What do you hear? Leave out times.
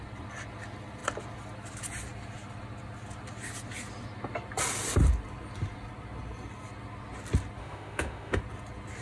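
Parts of a Makita GA9010C angle grinder clicking and knocking as the gear housing is fitted back onto the motor housing.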